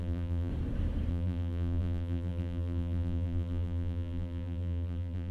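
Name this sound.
ship engine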